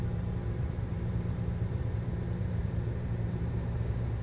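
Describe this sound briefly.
Alstom LINT 41 H diesel multiple unit standing with its diesel engines idling.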